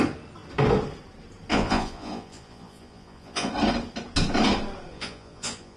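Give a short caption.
Irregular knocks and clinks of kitchen vessels and utensils being handled at a gas stove, about ten in all.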